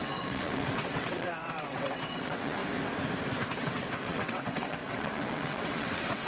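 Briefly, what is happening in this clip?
A passenger train hauled by an electric locomotive runs past close by, its wheels clattering over the rail joints.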